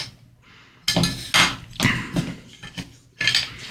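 A trading card in a hard plastic holder being set into a clear acrylic display stand on a tabletop: a handful of light plastic clicks and clinks, the loudest near the middle.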